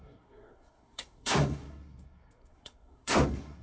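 Two shots from a 7.5-inch-barrel 5.56 AR-15 pistol fitted with a Troy Claymore muzzle brake, a little under two seconds apart, each a loud blast with a fading ring after it.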